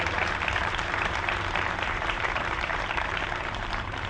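Audience applauding, many hands clapping at once; the applause slowly dies down near the end.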